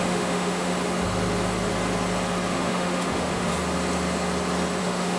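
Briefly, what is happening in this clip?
Steady machine hum of a CNC vertical milling machine standing by, with a constant low tone under an even hiss.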